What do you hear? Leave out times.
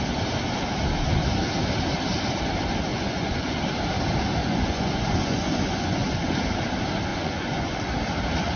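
Sea waves surging and breaking over rocks: a steady rush of surf.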